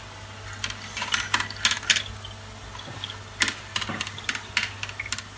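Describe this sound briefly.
Irregular light clicks and taps of hands handling the plastic water tank and cap of an Amir 2.8 L ultrasonic humidifier.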